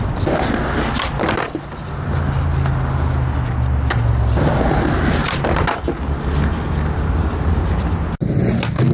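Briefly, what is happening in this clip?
Skateboard wheels rolling on concrete with a low rumble, broken by a dozen or so sharp wooden clacks of the board popping and landing, spread unevenly through the run.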